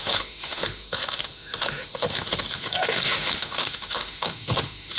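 A spoon stirring a homemade slime mixture of washing-up liquid and powder in a container: irregular clicks and taps, several a second.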